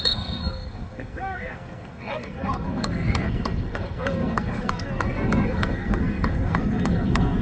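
Indistinct distant shouts and calls of players and sideline spectators on an open soccer field, with scattered faint sharp taps. Wind rumbles on the microphone from about two and a half seconds in.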